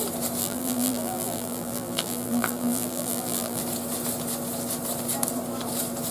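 Hands kneading bread dough and scraping it off the sides of a stainless steel bowl: soft, irregular rubbing and scratching, with two light knocks against the bowl about halfway through. A steady hum runs underneath.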